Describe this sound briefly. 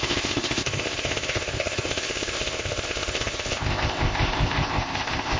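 Single-cylinder engine of a 1934 Harley-Davidson alcohol speedway racer running with a pulsing beat of firing strokes.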